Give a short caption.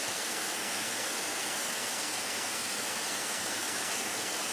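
Waterfall: water pouring over rock in a steady, unchanging rush.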